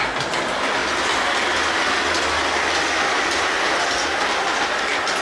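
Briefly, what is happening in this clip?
LGB G-scale model train running on its brass-rail track laid on a hard tile floor.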